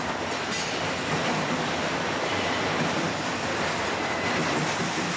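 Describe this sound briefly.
Double-stack intermodal container cars of a freight train rolling past: a steady rumble and rush of steel wheels on rail, with scattered clicks and clatter from the wheels and cars.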